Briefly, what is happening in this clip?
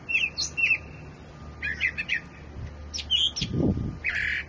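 Brown thrasher singing.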